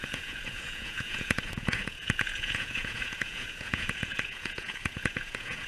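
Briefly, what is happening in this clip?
Mountain bike rolling fast over a rough dirt trail: irregular knocks and clatter from the frame, chain and suspension over bumps, over a steady rushing noise.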